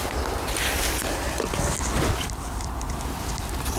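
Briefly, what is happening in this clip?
Hands working loose soil and small plastic plant pots while seedlings are planted: rustling and scraping of earth.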